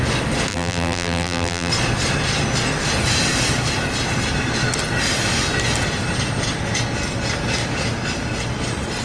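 Train rolling along the track, its steel wheels clicking over rail joints several times a second over a steady rumble, slowly fading.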